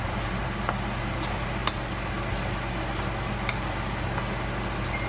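Shrimp fried rice sizzling in a wok as it is stirred and tossed, the spatula now and then ticking and scraping against the pan, over a steady low hum.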